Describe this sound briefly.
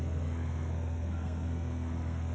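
Loud, steady low drone of a Mooney M20E's four-cylinder Lycoming engine and propeller, heard inside the cabin in flight.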